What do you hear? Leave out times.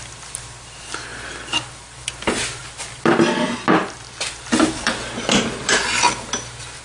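Hand plane being pushed across the edge of a cherry board in a series of long rasping strokes, each shaving wood. Later come sharp knocks and taps of tools and wood being handled.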